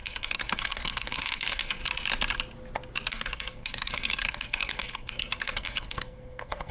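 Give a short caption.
Fast typing on a 60% mechanical keyboard: an aluminum Tofu case with a steel plate, Krytox 203g0-lubed NovelKeys Blueberry tactile switches and blank PBT Cherry-profile keycaps.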